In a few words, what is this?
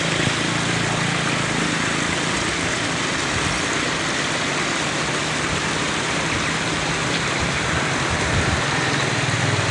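traffic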